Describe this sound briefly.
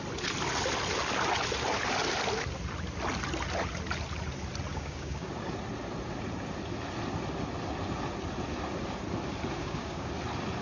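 Shallow stream running steadily over stones.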